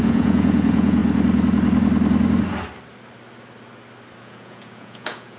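Suzuki GS550's air-cooled inline-four engine running steadily at idle, with a Colortune plug in one cylinder for idle-mixture tuning, then switched off a little under two and a half seconds in. A single sharp click comes near the end.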